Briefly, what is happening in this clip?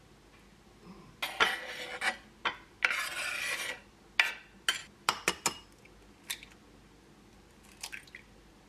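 Chef's knife chopping onion and carrot on a wooden cutting board: irregular sharp knocks of the blade hitting the board.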